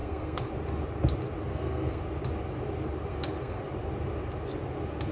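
Plastic cap of a squeeze bottle of French dressing clicking sharply about five times as it is twisted and worked by hand: the cap is stiff and hard to open.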